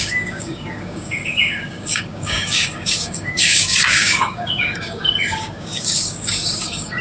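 Small birds chirping in the background, short repeated notes, with rustling of paper sheets being handled and turned over, the loudest rustle about four seconds in.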